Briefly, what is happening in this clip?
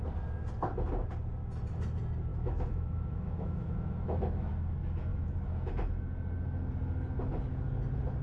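KiHa 20-series diesel railcar under way, heard from inside the car: a steady low diesel engine drone with a faint whine that rises slowly in pitch.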